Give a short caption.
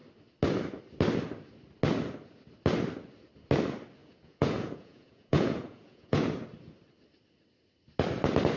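Fireworks show.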